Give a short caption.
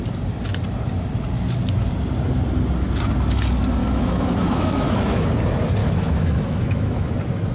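Outdoor street background of distant road traffic.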